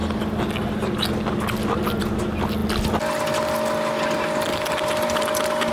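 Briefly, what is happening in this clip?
Close-up eating sounds.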